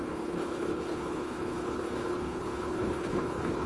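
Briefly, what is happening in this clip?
Adventure motorcycle engine pulling away from a standstill and accelerating through the gears.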